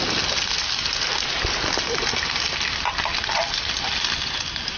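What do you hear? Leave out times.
Bacon sizzling in a steel mess tin on a gas-canister stove, with small clicks and scrapes as the rashers are moved and lifted out.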